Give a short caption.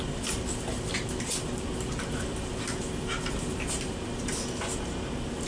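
Shih Poo puppies playing on a tile floor.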